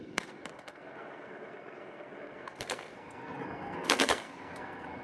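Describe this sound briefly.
Machine-gun fire in short bursts over a steady rumble.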